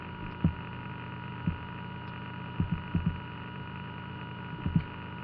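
Steady electrical hum in the recording, with a thin whine around 1 kHz, broken by several short, soft low thumps.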